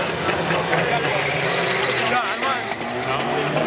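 Two drag-racing cars at the start line, engines revving hard and launching down the strip, the black car spinning its rear tyres in smoke.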